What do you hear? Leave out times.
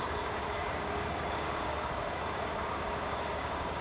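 Volvo FH 500's 13-litre straight-six diesel idling steadily.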